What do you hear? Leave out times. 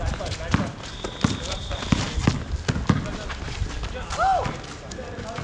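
Basketball bouncing on a concrete court in a pickup game, a string of short knocks from dribbling and footwork, with players calling out to each other throughout.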